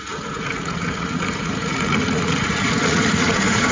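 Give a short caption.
A small electric model locomotive, built on a 1970s Arnold steam-loco chassis, running along the track.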